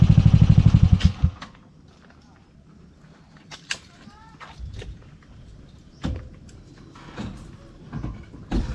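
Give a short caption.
Honda TMX125 Alpha motorcycle's single-cylinder engine running at low speed, rising and falling gently in pitch a couple of times.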